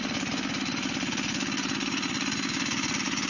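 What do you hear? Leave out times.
Walk-behind tractor's engine running steadily as it pulls its tiller through a muddy paddy field, with a fast, even chug.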